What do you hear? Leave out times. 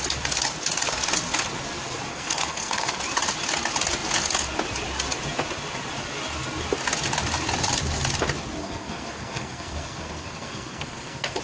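A utensil beating butter and cocoa powder by hand in a bowl.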